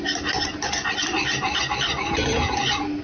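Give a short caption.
Metal wire whisk stirring glutinous rice flour and water in a small nonstick saucepan, with rapid continuous scraping and clinking strokes against the pan as the mixture thickens into a rice-flour paste.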